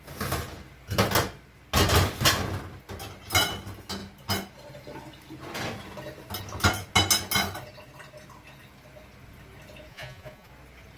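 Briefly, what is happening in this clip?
Kitchenware being handled.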